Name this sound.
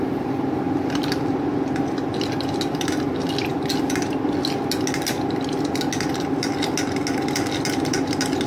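spoon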